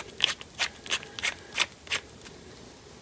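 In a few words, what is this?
stabilizer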